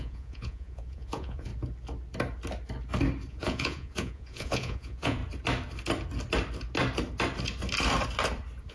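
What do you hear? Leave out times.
Hands working the circuit board of a 1981 Standard Electric TLF 300 telephone loose from its plastic base.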